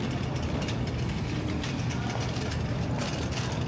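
A shopping trolley rolling over a tiled supermarket floor: a steady low rumble with scattered rattles and clicks.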